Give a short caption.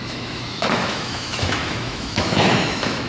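Footsteps and scuffs on a concrete shop floor, a few irregular light knocks and shuffles, over a faint steady hum.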